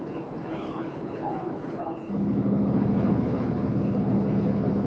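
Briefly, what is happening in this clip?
Passenger ferry's engines running with a steady low drone, heard from inside the boat's cabin.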